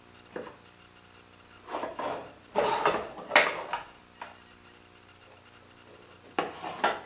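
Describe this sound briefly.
A metal combination square and a pencil handled against a wooden board on a table-saw top: light rubbing and scratching, and sharp clicks and clatters of metal on wood in short groups.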